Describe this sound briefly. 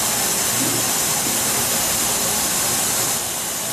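Prima Platino 2040 CO2 laser cutter cutting sheet steel: a steady loud hiss of machine and cutting noise, with a low pulsing throb for the first part.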